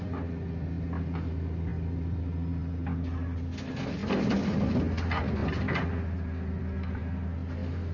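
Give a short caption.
Hitachi hydraulic excavator's diesel engine running steadily while it loads sand and stones into the steel bed of an Isuzu Elf dump truck, with scattered knocks and clatters.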